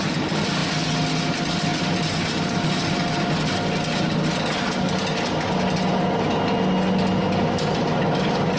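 Feed pellet mill driven by a 22 kW Siemens electric motor, running steadily while it presses feed into pellets. It is a loud, even machine noise with a few steady whining tones running through it.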